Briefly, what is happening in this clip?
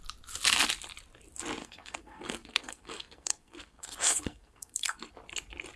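Close-miked crunching and chewing of crisp, caramelized kouign-amann pastry.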